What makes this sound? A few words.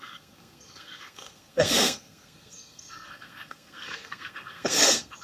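pen writing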